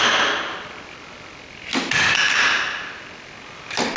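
White dummy missile stores dropping one at a time from a model aircraft's wing pylons and clattering onto a wooden floor: one right at the start, another about two seconds in, and a third just starting at the end. Each is a sharp knock followed by a clatter that fades over most of a second.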